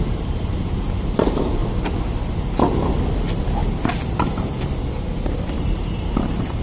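Tennis ball struck by rackets and bouncing on a hard court during a rally: a sharp pop about one and a half seconds in is the loudest, followed by several fainter hits and bounces.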